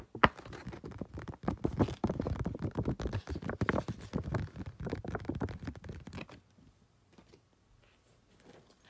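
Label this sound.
fingers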